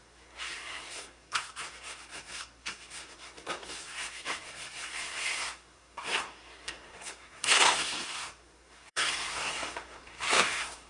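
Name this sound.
trowel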